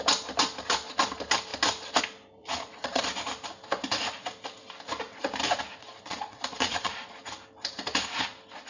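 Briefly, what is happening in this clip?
Onion being sliced on a handheld plastic salad cutter over a plastic bowl: quick repeated rasping strokes.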